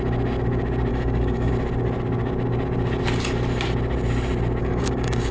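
Steady low electrical hum, with a few light taps and rustles of a cardboard microwave-pizza box being opened and handled a little past the midpoint.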